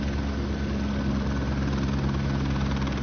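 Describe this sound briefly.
Airbus AS350 Écureuil helicopter running on the ground with its rotor turning: a steady turbine whine over the low beat of the main rotor.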